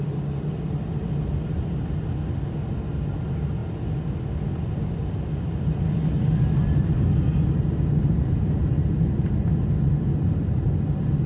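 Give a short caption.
Boeing 747 takeoff roll heard from inside the cabin.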